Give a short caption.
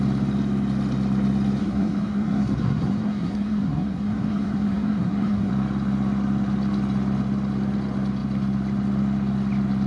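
Tractor engine running steadily under load, driving a McHale F5500 round baler as it picks up and bales a windrow of hay; an even drone whose pitch holds constant throughout.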